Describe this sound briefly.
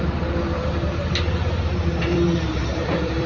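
Hitachi hydraulic excavator running with a steady low engine rumble and a faint tone that shifts in pitch as the loaded arm swings toward the dump truck.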